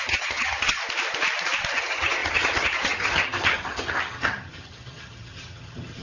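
Audience applause, many hands clapping, dying away about four seconds in.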